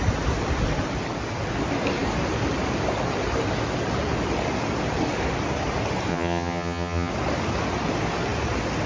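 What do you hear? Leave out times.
Shallow, peat-stained stream running over rocks and fallen logs: a steady rush of water.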